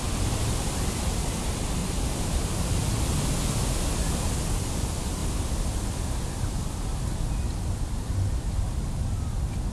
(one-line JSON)
{"title": "Tempelhofer Feld, Berlin - Wind in Robinia bush, drone of sound system", "date": "2019-06-15 18:20:00", "description": "behind a big Robinia bush, fresh wind, distant sound system drone, annoying since it can be heard often these days\n(Sony PCM D50, DPA4060)", "latitude": "52.48", "longitude": "13.41", "altitude": "49", "timezone": "Europe/Berlin"}